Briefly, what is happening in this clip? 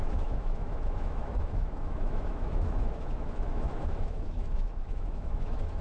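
Steady road noise from inside a camper van's cab: tyre rumble and engine hum while cruising at about 45 mph on smooth pavement rather than the bridge's steel grating.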